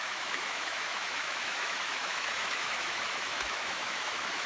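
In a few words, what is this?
stream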